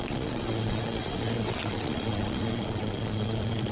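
A few faint clicks and rustles of flexible twigs being handled and tied together with twine, over a steady low hum.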